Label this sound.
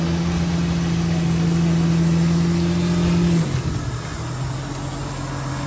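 car engine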